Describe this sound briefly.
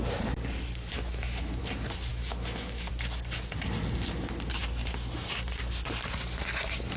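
Small plastic sachets from a Popin' Cookin' hamburger candy kit being handled and torn open: soft crinkling, tearing and scattered small clicks.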